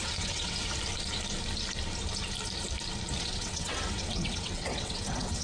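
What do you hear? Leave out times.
Cubed aubergine frying in hot sunflower oil in a pot.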